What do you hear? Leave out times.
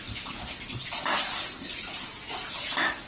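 Hands swishing and rubbing rice in a bowl of water, a low wet sloshing.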